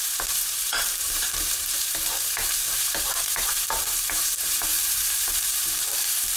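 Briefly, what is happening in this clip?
Diced onion and garlic sizzling in hot oil in a nonstick pan, with many sharp clicks and scrapes from a wooden spatula stirring them.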